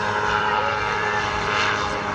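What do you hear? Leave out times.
Propeller aircraft engine running, a steady drone that holds its pitch and loudness throughout.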